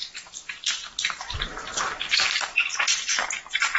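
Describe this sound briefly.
Kitten suckling on a milk bottle's teat.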